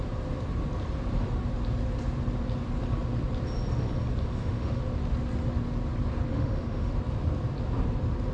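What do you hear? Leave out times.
Long subway station escalator running: a steady low rumble with a faint hum, a low tone that comes and goes, and a few short high squeaks.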